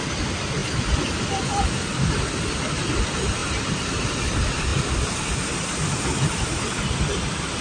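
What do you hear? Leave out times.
Steady rushing noise of a tall waterfall pouring down a rock face into a plunge pool.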